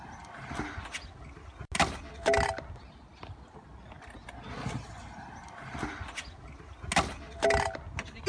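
Freestyle scooter wheels rolling on concrete, broken twice by a pair of sharp metallic clanks about half a second apart, each clank ringing briefly as the scooter lands or strikes the concrete. Near the end a loud falling tone cuts off abruptly.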